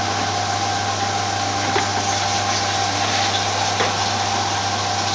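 Steady mechanical hum and hiss of restaurant-kitchen equipment, with a couple of faint clicks.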